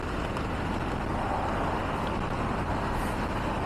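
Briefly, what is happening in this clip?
Steady wind rushing over the microphone, with the engine and tyre noise of a motorcycle riding along a highway underneath.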